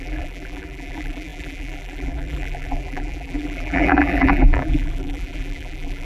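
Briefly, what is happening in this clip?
Small sailboat under way: water rushing and splashing along the hull, with scattered clicks from the rigging and deck gear.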